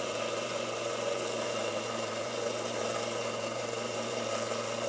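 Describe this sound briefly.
Electric grinder running with a steady hum.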